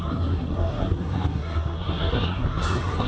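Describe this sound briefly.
Slinky Dog Dash roller coaster train running along its steel track: a steady low rumble of wheels and rushing air.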